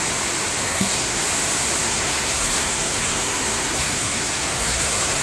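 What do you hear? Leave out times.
Petrol running out of a corrugated hose and splashing onto a concrete floor, a steady hiss; it is being poured out to check the fuel for water.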